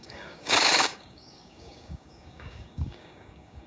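A tiger giving a single short, breathy chuff, a puff of air through the nose, about a second in: the friendly greeting call of a tiger.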